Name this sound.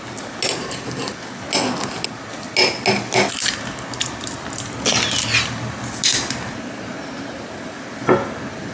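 frying egg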